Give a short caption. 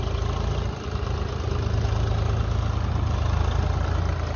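Swaraj 735 FE tractor's three-cylinder diesel engine running steadily at low revs while it pulls a trolley loaded with soil.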